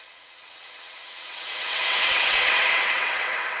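A hissing noise with no pitch that swells over about two seconds and then eases off slightly.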